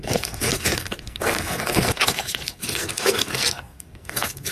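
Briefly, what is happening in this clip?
Plastic and paper packaging crinkling and rustling in irregular bursts as it is handled and packed into a cardboard mailer box.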